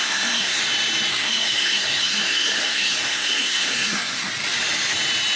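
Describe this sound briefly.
Cordless drill boring through the boat's cabin side.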